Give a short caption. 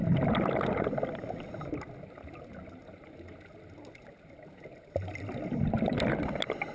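Scuba diver breathing through a regulator underwater.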